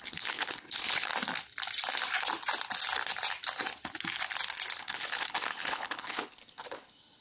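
Foil trading-card pack wrapper crinkling and tearing as it is ripped open by hand. The crackling stops suddenly about a second before the end.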